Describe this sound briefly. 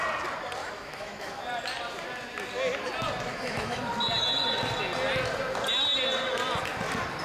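Volleyball match in a large gym: players' voices calling and shouting, and sharp ball hits and bounces on the hardwood court, with repeated short high-pitched tones throughout.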